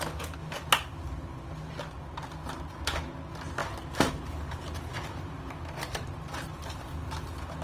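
A boxed rOtring Master Set being handled and laid down on a desk mat: scattered light clicks and taps, with a sharp knock about a second in and a heavier knock about four seconds in as the box tips over.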